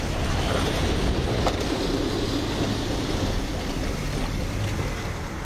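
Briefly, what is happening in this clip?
Rumble of a steel roller coaster train running on its track, with wind buffeting the on-ride microphone. It holds steady.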